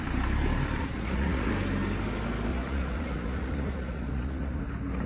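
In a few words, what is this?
vehicle engine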